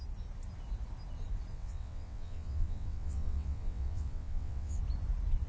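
Outdoor ambience: a steady low rumble with faint, short bird chirps scattered over it.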